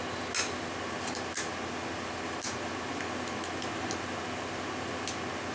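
Metal hook pick working the pin tumblers inside an Abus 55/45 brass padlock, giving off sharp metallic clicks: three louder ones in the first three seconds, then several fainter ones.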